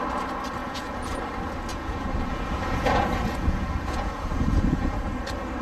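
Sliding steel doors of a storage shed being pushed shut and latched by hand: small metal clicks, a sharper knock about two and a half seconds in, and a low rumble near the end, over a steady hum of road traffic.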